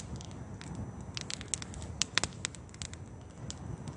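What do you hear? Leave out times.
Wood fire crackling: irregular sharp pops over a low steady rumble.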